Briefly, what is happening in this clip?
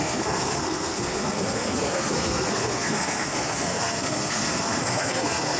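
Heavy rain beating on the polycarbonate roof and walls of a greenhouse, heard from inside as a steady, dense patter of drops.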